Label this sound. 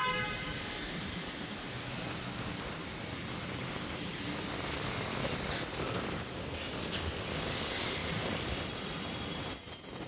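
car horn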